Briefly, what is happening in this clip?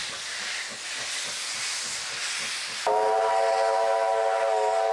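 China Railways QJ 2-10-2 steam locomotive working a loaded coal train, its rhythmic beat growing louder as it approaches.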